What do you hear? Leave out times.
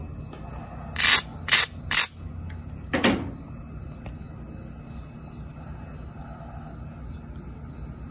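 Pressure flaking a jasper point with a metal-tipped pressure flaker.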